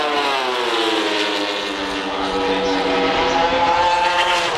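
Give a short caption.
MotoGP racing motorcycles, 1000cc four-stroke engines at high revs, passing at speed. The engine note climbs.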